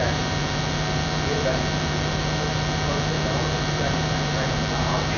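Steady electrical mains hum in the sound system, with a faint, distant voice speaking off-microphone.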